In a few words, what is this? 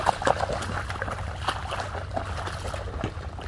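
water splashing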